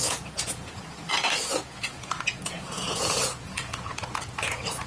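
Eating at a table: chewing with scattered light clicks of spoons and chopsticks against cups and dishes.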